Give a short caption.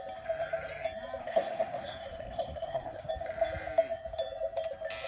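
Bells on a flock of sheep clanking without a break.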